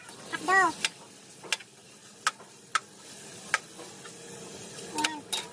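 A spoon stirring in a saucepan, knocking and scraping against the pot about every half second to second, over a faint sizzle of meat and fat frying.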